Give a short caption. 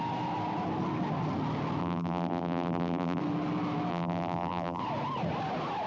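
Police car siren wailing over car engine and tyre noise.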